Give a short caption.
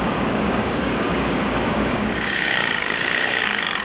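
Rice-mill machinery running: a loud, steady mechanical din that changes character abruptly several times, with faint steady whines now and then.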